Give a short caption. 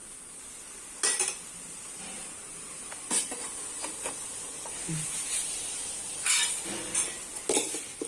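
Aluminium idli plates and an aluminium steamer pot clinking and clanking as batter-filled plates are handled and set into the steamer, with a steel spoon knocking against the metal. There are a handful of sharp metal clinks spread through.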